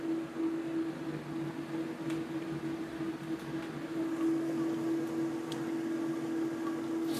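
A steady machine-like hum at one pitch, with a lower hum beneath it, a few faint clicks, and a short hiss near the end.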